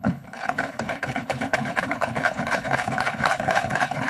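Metal balloon whisk beaten fast in a plastic jug of instant pudding mix: a rapid, even clatter of whisk strokes against the jug's sides and bottom.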